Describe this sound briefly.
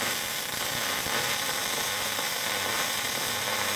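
MIG welding arc in short-circuit transfer, with wire fed at 240 inches a minute at about 18.8 volts: a steady, dense crackle.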